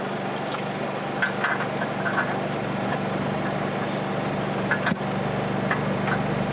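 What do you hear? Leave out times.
Engine idling steadily as an even low hum.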